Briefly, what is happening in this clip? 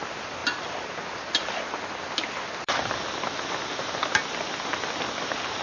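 Pork intestine and vegetables sizzling in a hot wok, a steady hiss, with a few sharp clinks of a metal ladle against the wok as the stir-fry is stirred.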